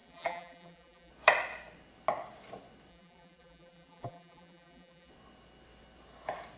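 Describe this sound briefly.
Kitchen knife chopping a kabocha squash into wedges on a wooden cutting board.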